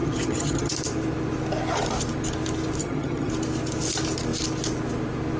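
A trading card being handled and slid into a clear rigid plastic card holder: a few light plastic clicks and rustles, with one sharper click a little after two seconds in. A steady low hum sits underneath.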